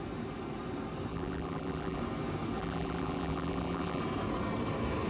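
Homemade jet engine, a butane-canister combustion chamber fed air by a blower, running with a steady rush of flame and air noise that grows gradually louder.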